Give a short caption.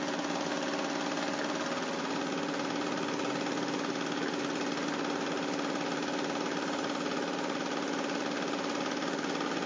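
Small single-cylinder stationary diesel engine running at a steady speed, belt-driving a cast-iron meat mincer as it grinds meat.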